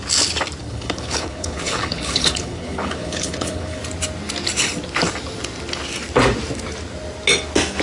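A person eating macaroni and sausage with the fingers, close to the microphone: quiet chewing and wet mouth smacks, with fingers sucked clean at the start and a few sharper smacks in the second half.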